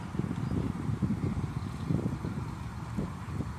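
Wind buffeting the phone's microphone in an uneven low rumble, over faint street traffic noise.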